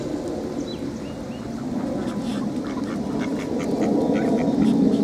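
Many ducks calling together in a dense, continuous chatter.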